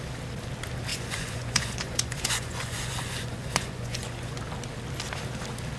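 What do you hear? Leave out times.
Ptarmigan meat frying in a pan over an open wood fire.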